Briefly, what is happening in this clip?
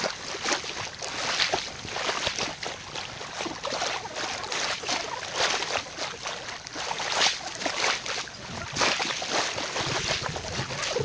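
Gentle waves lapping at a sandy shoreline, an irregular run of small splashes and washes.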